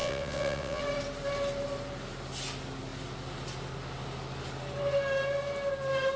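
Side-load garbage truck's hydraulic system whining steadily over the low running of its Cummins ISL9 diesel. The whine eases off midway and comes back louder about four and a half seconds in.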